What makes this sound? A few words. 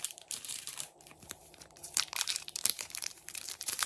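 plastic bag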